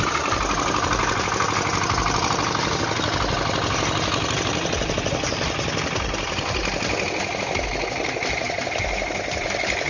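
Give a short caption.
Boat engine running steadily, with a regular low throb.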